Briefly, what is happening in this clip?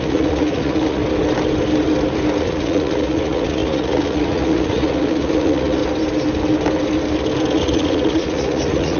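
Bicycle rolling along an asphalt road: a steady mechanical hum from the moving bike.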